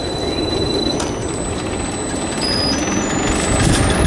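Electric motor of a homemade impact huller starting up and spinning its impeller. A thin high whine rises in steps over the last second or so as the machine gathers speed.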